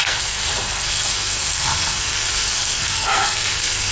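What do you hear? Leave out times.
Freshly added green capsicum pieces sizzling in hot oil in a frying pan: a steady hiss. A few light taps of a steel spatula on the pan come through.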